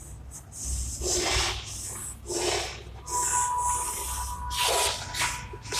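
Chalk scraping on a blackboard as lines are drawn, in about seven short scratchy strokes.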